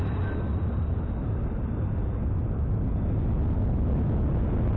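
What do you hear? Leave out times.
Double-stack intermodal freight cars rolling past close by: steel wheels on the rails making a loud, steady rumble and rattle.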